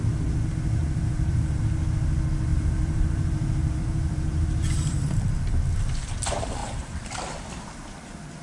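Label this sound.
boat motor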